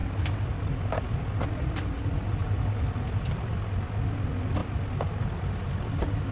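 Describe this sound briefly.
A steady low hum throughout, with a few light clicks and taps as oil pastels and their box are handled on the table.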